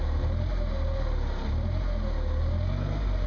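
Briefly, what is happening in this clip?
Forklift truck engine running steadily, its note wavering slowly up and down as the pedals are worked.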